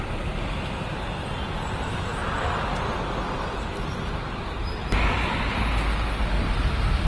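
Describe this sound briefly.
Street traffic noise: a steady hum of road vehicles.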